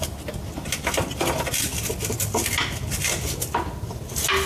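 Irregular light clicks and knocks of a stamped-steel transmission pan being tugged and pried by hand to break its gasket seal.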